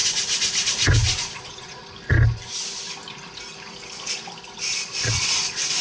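A piston being scrubbed with a brush in a parts-washer solvent tank: quick rhythmic brushing strokes and solvent sloshing. Two heavy thumps come about one and two seconds in.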